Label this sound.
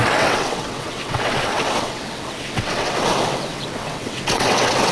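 rake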